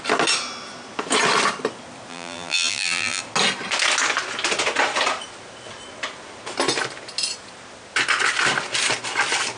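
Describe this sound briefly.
Foil soup sachets and kitchen containers being handled on a counter.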